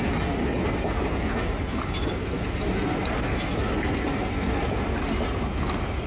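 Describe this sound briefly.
Diesel-hauled train on the move: a steady rumble with wheels clicking over the rail joints.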